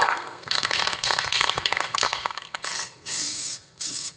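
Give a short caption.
Aerosol spray can of Rust-Oleum primer being shaken, its mixing ball rattling rapidly.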